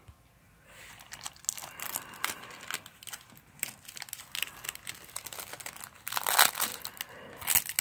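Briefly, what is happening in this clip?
Plastic shrink wrap being torn and peeled off a sealed DVD case, crinkling and crackling in irregular bursts.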